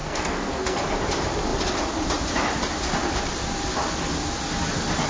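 Steady rushing air noise of an airliner cabin, with clothing brushing against the microphone and soft knocks about twice a second.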